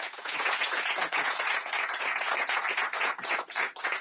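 A small audience applauding, starting suddenly and going on steadily as many hands clap.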